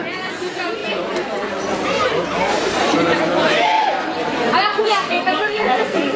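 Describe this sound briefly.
Chatter of a group of young people: many voices talking at once, none clear enough to follow.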